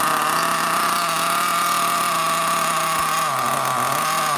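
Small .21 nitro engine of an RC buggy (HoBao Hyper 21) running at a steady idle, with a glow igniter on its plug. Its pitch dips briefly twice in the second half.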